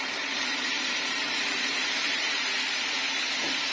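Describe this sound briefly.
Large vertical sawmill band saw and its log carriage running steadily, with a constant machine drone throughout.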